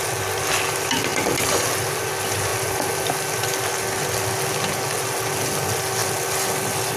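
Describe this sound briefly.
Marinated pork belly sizzling as it sears in a pot, a steady frying hiss.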